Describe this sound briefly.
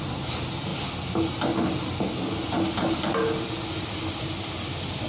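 A spatula stirring shredded cabbage in a metal kadai, with repeated scrapes and knocks against the pan over a steady sizzle of frying.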